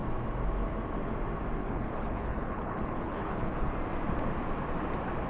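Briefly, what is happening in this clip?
Steady city street traffic noise, a continuous rumble of passing vehicles.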